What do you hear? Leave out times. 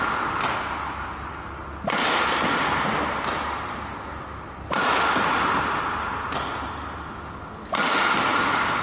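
Badminton smashes.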